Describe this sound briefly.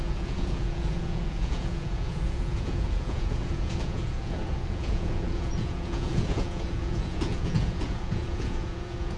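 Running noise inside the motor car of a JR 113 series electric multiple unit: the wheels on the rails give a steady low rumble.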